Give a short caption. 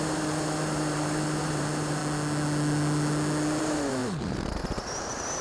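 Adagio 280 radio-controlled model plane's motor and propeller running in flight, picked up by a camera mounted on the plane, over steady rushing air noise.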